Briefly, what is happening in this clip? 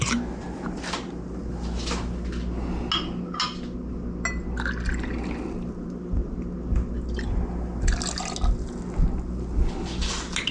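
Dark rum poured from a bottle into a steel jigger and tipped into a glass, with short trickling and dripping and scattered clinks of glass and metal. A low steady hum sits underneath.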